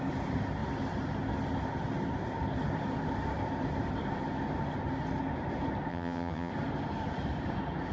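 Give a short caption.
Cabin noise inside a Kawasaki C151 MRT train running steadily through an underground tunnel: a constant rumble of wheels on rail and running gear, with a faint steady hum held under it throughout.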